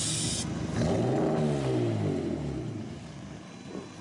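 A loud steady hiss cuts off about half a second in. Then the engine of a lowered Nissan Skyline C10 hardtop is revved once, its pitch rising and falling back over about two seconds.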